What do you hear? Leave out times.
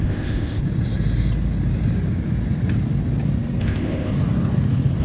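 Metal spatula scraping and clinking against a large steel wok as a big batch of fried rice is stir-fried, with sharp clanks scattered irregularly. Under it runs a steady low rumble.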